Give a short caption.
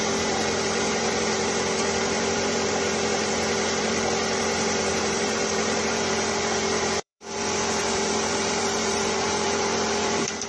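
Steady hum of a running motor, a constant drone with a fixed pitch.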